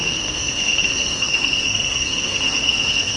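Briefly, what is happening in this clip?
Night-time subtropical forest insects keeping up a steady high-pitched chorus.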